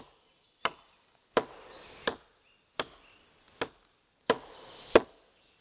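Fiskars X7 hatchet chopping into a log on the ground: about ten sharp, regular strikes, roughly one and a half a second.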